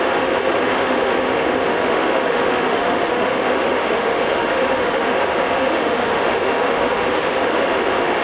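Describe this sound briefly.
Short Tucano's Garrett TPE331 turboprop engine and propeller in flight, a steady, unchanging drone.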